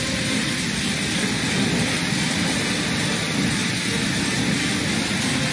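Steady rushing roar of floodwater pouring across a flooded city avenue.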